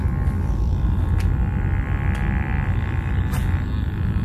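Open-air ambience: a steady low rumble of wind on the microphone, a faint high insect buzz, and a few light clicks.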